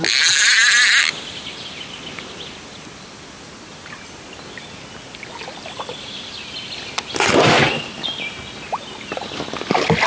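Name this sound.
fishing reel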